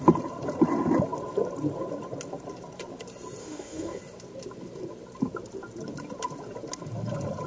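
Underwater sound from a scuba dive: scattered sharp clicks and crackle, with rushes of air and bubbles from the diver's regulator breathing, and a faint steady whine underneath.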